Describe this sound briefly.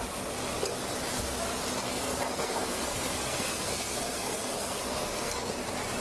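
Fiddlehead fern greens sizzling in hot oil in a metal kadai, with a spatula stirring them and scraping the pan. The sizzle is a steady hiss throughout.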